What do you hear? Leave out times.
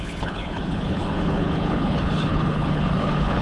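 Engine of a moving vehicle heard from inside the cabin.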